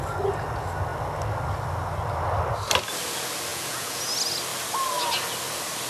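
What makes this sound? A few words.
ambience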